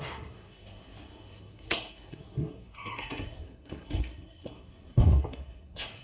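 A door being opened and let swing shut: a sharp click, a short falling squeal a little after three seconds, and a heavy thud a little after five seconds, the loudest sound.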